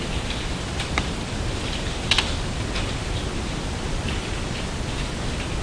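Steady hiss of background noise with a few faint computer keyboard clicks, the loudest about two seconds in.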